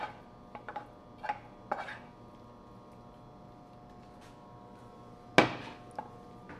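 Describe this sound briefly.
Wooden spatula scraping cooked meat filling out of a nonstick frying pan into a casserole dish.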